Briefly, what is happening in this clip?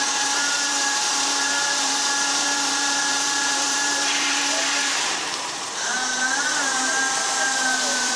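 Rear spray heads of a mining water truck spraying water in a loud, steady hiss.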